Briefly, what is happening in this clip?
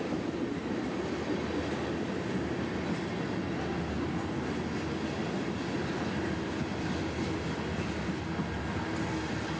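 Freight train of tank cars rolling past close by: a steady, loud noise of steel wheels on rail, with light clicks from the wheels running over the rail joints.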